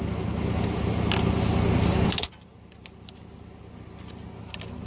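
A truck engine idling steadily nearby, with a few light clicks as jumper-cable clamps are handled. About halfway through, the sound drops suddenly to a much quieter idle hum.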